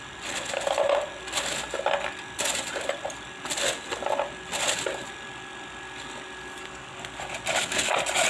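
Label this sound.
fortune sticks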